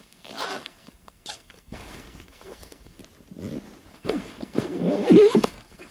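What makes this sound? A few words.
scraping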